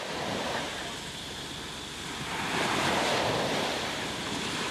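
Sea surf washing onto a sandy beach, with wind buffeting the microphone; the wash swells louder about two and a half seconds in.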